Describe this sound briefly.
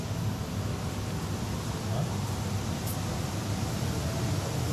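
Steady, even rushing noise of a large supermarket's ventilation and room ambience, with faint distant voices.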